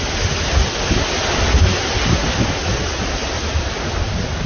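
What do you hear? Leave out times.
Gusty hurricane wind from Hurricane Ian, with wind buffeting the microphone in low rumbles.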